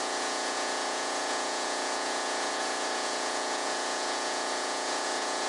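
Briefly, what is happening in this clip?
Air compressor running steadily close by, with the hiss of a spray gun laying down primer.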